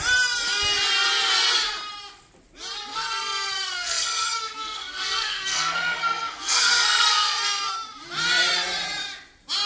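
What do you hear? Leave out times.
A group of lambs bleating, their high, wavering calls overlapping almost without a break.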